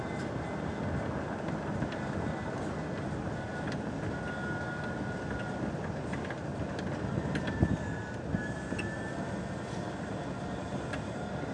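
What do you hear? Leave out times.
Riding in an open golf buggy on a paved path: steady rumble and rattle of the tyres and cart, with a faint high whine that drifts up and down in pitch.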